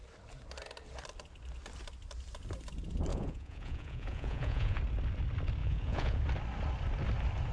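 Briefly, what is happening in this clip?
Mountain bike riding along a dirt trail: a steady rumble of tyre and wind noise, with the bike rattling and knocking sharply over bumps.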